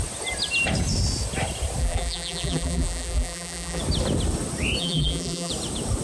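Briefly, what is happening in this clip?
Small birds singing.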